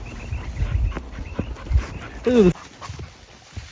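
A hunting dog searching through tall grass gives one short, falling whine about two and a half seconds in. Before it there is a low rumble.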